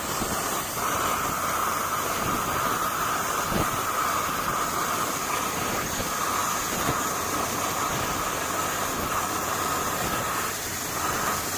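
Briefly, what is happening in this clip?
Hypertherm Powermax85 plasma torch with FineCut consumables at 45 amps cutting 10-gauge steel plate: a steady hiss from the plasma arc and its air jet, with a few brief crackles.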